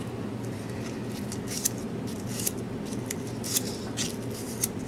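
Small irregular ticks and scrapes as fingers bend a resistor's wire leads and handle hookup wire, over a steady low hum.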